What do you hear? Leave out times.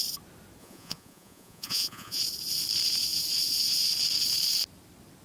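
DC arc from two 80 W solar panels in series (about 40 V at 5 A) struck against steel in an attempt to weld. It gives a few short crackling sputters and a sharp click.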